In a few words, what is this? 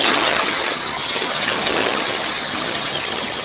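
waves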